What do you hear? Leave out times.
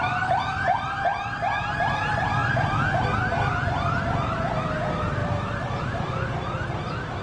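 Several police and motorcade escort sirens sounding together over street traffic.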